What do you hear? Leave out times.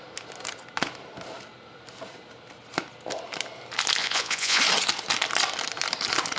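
Foil-wrapped 2012-13 Fleer Retro hockey card packs crinkling and clicking as they are taken out of the box and handled.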